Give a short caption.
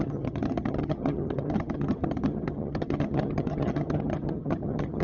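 Fireworks display at full barrage: many shells bursting at once, their bangs and crackles merging into one unbroken din with no pauses.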